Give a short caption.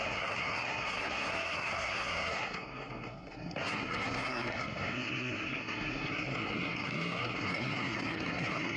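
Race car engine heard from inside the cockpit, running under load on a dirt track.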